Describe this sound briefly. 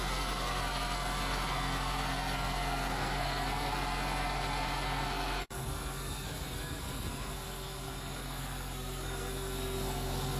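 Cat 3126 turbocharged diesel of a Stewart & Stevenson M1084A1 6x6 cargo truck idling steadily.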